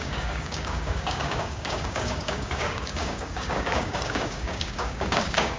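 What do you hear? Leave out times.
Outdoor ambience on a walk.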